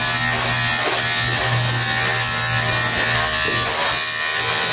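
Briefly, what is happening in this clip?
Wahl professional electric pet clippers buzzing steadily as they shave a Persian cat's thick coat.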